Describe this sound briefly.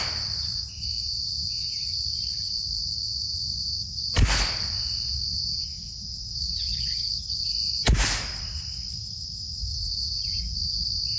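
.22 LR rifle firing Eley Contact rounds: seven sharp shots, the first two close together.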